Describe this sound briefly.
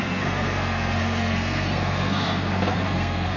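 Hidromek backhoe loader's diesel engine running steadily as the machine digs a trench with its rear backhoe arm.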